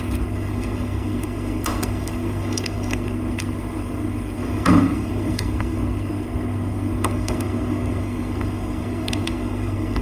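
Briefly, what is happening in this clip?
Scattered small plastic clicks and taps as drone body parts are handled and fitted together and a tiny connector is pressed in with a slim metal tool.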